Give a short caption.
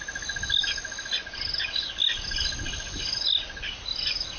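Natural bush ambience of insects and birds: repeated high chirps and ticks.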